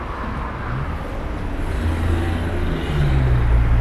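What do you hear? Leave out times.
Street traffic: cars passing, a low rumble of engines and tyres that swells and eases several times.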